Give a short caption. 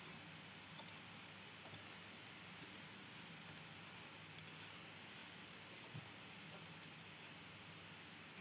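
Computer mouse buttons clicking.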